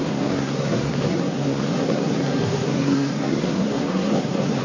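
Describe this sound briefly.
Light aircraft's piston engine and propeller droning at a steady cruise, heard from the cabin.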